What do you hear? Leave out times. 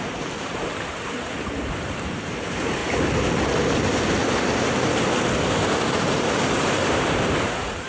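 Small ocean waves breaking and washing up over sand and rounded rocks at the shoreline, the wash rising and falling in long surges, with wind buffeting the microphone.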